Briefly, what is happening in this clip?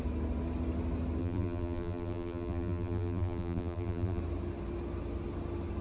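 Volvo B7TL double-decker bus with a blown exhaust, its engine running steadily under way as heard from the upper deck.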